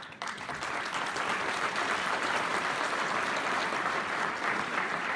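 Audience applauding, breaking out suddenly just under half a second in and then holding steady.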